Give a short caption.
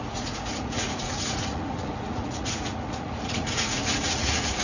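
Small objects and packaging being handled on a shop counter: repeated rustling and scraping with a few sharp clicks, over a steady electrical hum.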